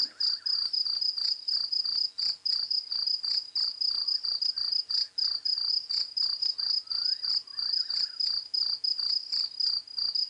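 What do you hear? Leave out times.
Night-time chorus of crickets: a continuous, high, rapidly pulsing chirp.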